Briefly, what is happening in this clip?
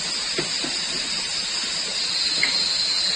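Night insects chirring steadily in a high-pitched chorus.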